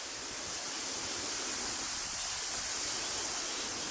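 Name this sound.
wind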